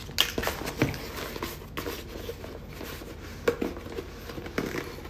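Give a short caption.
A soft nylon carrying case being handled and unpacked: rustling and crinkling with scattered sharp clicks and knocks.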